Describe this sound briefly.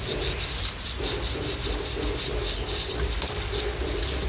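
Young rabbits shuffling and nibbling in dry hay and leaves: an irregular patter of small soft clicks and rustles over a low rumble.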